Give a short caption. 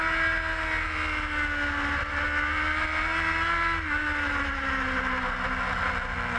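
BMW PR12 production racer's inline-four engine with a Remus full exhaust system, heard onboard at racing speed.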